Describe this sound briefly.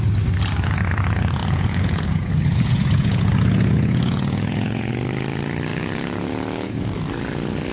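A steady stream of cruiser and touring motorcycles riding past one after another, their engines running loudly, with engine notes rising and falling as individual bikes accelerate through the turn.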